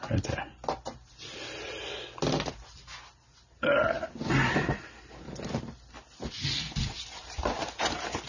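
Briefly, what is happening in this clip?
Handling of trading-card packaging: plastic top loaders and a cardboard blaster box clicking and rustling in gloved hands.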